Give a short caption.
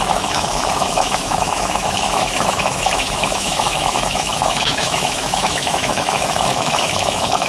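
A pot of soup boiling, a steady bubbling hiss with a dense fine crackle.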